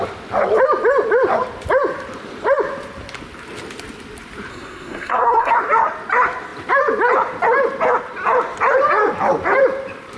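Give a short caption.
A pack of bear hounds baying and barking in bursts at a treed or bayed black bear.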